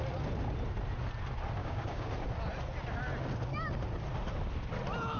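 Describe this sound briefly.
Wooden roller coaster train running fast on its track: a loud, steady rush of wind on the microphone and track rumble.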